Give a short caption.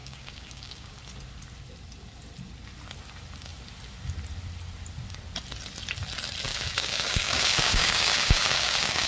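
Shallots, garlic and ginger sizzling in oil in a wok, with a spatula clicking and scraping against the pan as they are stirred.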